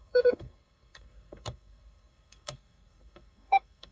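Kenwood TM-D710G mobile radio's front-panel buttons clicking as they are pressed, with a short double beep about half a second in and a single higher beep near the end as the radio switches back on. This is the power-cycle with the third button held down that puts the radio into cross-band repeat mode.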